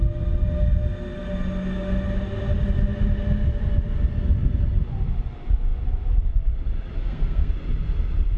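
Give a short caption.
A DB Class 146 electric locomotive passing close, hauling double-deck coaches. A steady electric whine of several tones sits over a heavy rumble of wheels on the rails.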